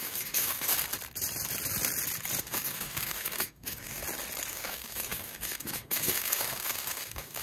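Crinkling and crumpling, a dense crackly rustle with many small ticks and a couple of brief pauses.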